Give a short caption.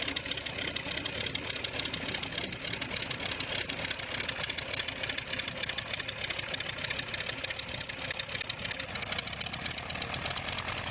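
Verner Scarlett 5Si five-cylinder radial engine on an ultralight biplane running steadily on the ground, propeller turning.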